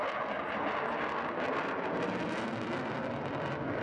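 Eurofighter Typhoon's twin EJ200 turbofan jet engines, a loud steady roar with a crackling edge as the fighter flies overhead.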